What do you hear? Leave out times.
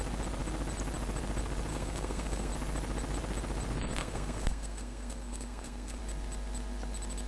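Steady background hiss over a low electrical hum.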